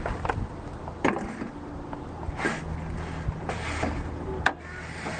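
A pine board handled on a metal table saw top: it is set down and shifted into place, giving several separate knocks and scrapes over a low steady hum.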